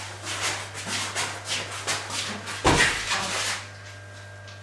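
Shuffling, rubbing and scraping of people handling a large glass table-top pane, with a sharper knock about three seconds in.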